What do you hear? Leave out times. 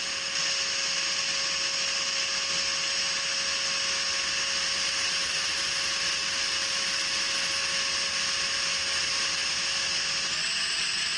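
Freewing 70 mm electric ducted fan with an inrunner motor, heard from a camera on the RC jet's fuselage: a steady high-pitched whine over a rushing hiss.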